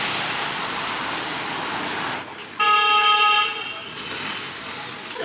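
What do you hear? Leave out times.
Riding pillion on a motorcycle taxi.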